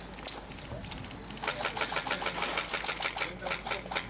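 Airsoft electric guns (AEGs) firing on full auto: fast, rattling bursts of clicks that grow denser and louder about one and a half seconds in.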